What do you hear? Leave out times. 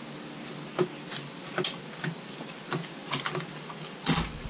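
Scattered clicks and knocks of SKS rifle parts being handled and fitted into the wooden stock.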